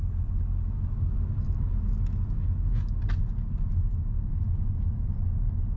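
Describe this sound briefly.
Steady low rumble of a car's road and engine noise heard from inside the cabin as it drives slowly, with a few faint knocks.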